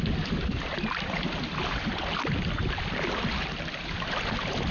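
Braca VII Max kayak paddle blades dipping and pulling through calm river water on alternate sides, with small splashes and drips, over a low wind rumble on the microphone.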